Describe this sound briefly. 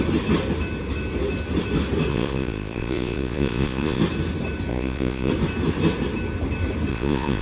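Freight train rolling past at close range: a loud, steady low rolling noise of cars and wheels on the rails, with no horn.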